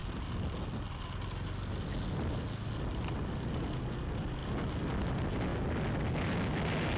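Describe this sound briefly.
A moving motorbike's steady riding noise: engine running with wind rushing over the microphone, a low, even rumble that barely changes.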